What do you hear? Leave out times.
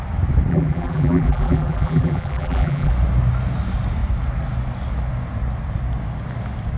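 Wind buffeting a phone's microphone: a loud, uneven low rumble, with handling noise as the phone is carried.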